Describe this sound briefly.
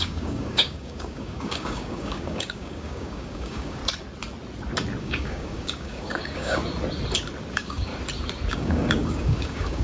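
Close-miked eating: a person biting and chewing food, with many short, irregular clicks from the mouth and food.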